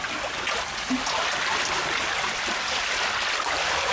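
Seawater washing and trickling among concrete wave-breaker blocks, a faint steady hiss with a few small clicks.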